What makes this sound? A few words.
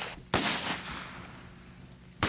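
gun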